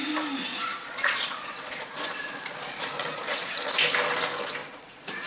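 Water splashing and sloshing in a plastic bucket in irregular bursts as a hand works in it.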